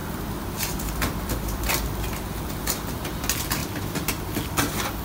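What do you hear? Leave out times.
Kittens scampering among dry leaves on pavement and batting at a small balloon.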